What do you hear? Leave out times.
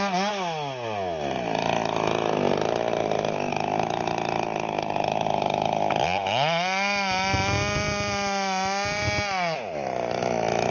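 Two-stroke chainsaw cutting through felled sengon logs, held at high revs through the cuts, with the revs dropping and swinging back up several times between cuts.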